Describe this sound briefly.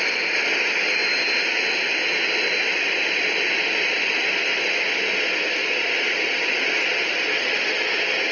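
Steady hiss of a Soko G2 Galeb's Rolls-Royce Viper turbojet and rushing airflow, heard inside the cockpit in flight.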